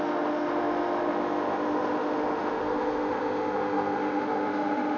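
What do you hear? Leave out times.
A steady machine-like hum holding one fixed pitch, over a faint even hiss, unchanging throughout.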